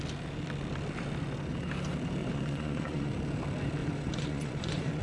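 Motor of the filming boat running steadily, a low even hum, with wind and water noise over it.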